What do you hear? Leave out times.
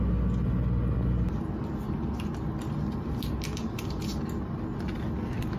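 Close handling sounds at a desk: crinkly rustling and scattered light clicks and taps as a small crumpled yellow wrapper or paper is worked in the hands.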